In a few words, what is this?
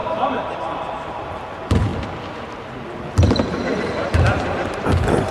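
basketball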